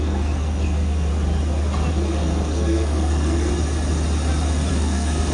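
Steady low hum of a stationary electric train at a platform, with a faint murmur of voices and a few brief high chirps over it.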